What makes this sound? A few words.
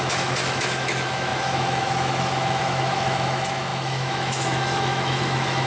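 machine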